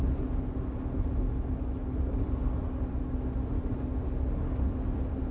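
Iveco Eurocargo lorry's diesel engine and tyre noise heard from inside the cab while driving: a steady low rumble with a constant hum.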